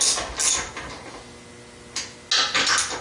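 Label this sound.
ratchet wrench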